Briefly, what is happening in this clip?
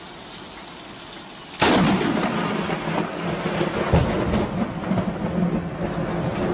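Heavy rain pouring down in a thunderstorm, a steady hiss.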